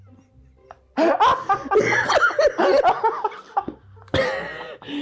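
People laughing, breaking out about a second in after a near-silent pause and carrying on hard.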